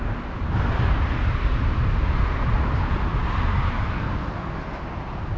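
Road traffic going past: a vehicle's tyre noise swells about half a second in and fades toward the end, over wind rumbling on the microphone.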